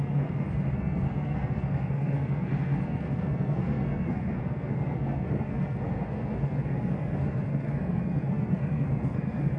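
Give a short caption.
MBTA Red Line subway train running through a tunnel, heard from inside the car: a loud, steady rumble of wheels on rail.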